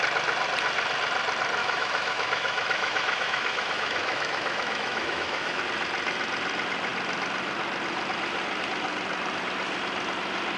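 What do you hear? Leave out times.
Fordson tractor engine running steadily under load while pulling a mounted plough through the soil.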